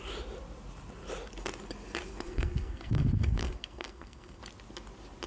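Biting into a chocolate-coated Milka ice cream bar, the thin chocolate shell cracking, then close-up chewing with scattered wet mouth clicks and crackles. A low muffled thump about two and a half seconds in is the loudest sound.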